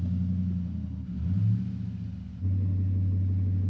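Pickup truck engine idling, heard from inside the cab, with a brief slight rise in revs around the middle of the clip.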